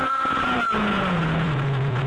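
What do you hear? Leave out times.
Autocross car's engine running hard at high revs, heard from inside the car on an overloaded, distorted microphone.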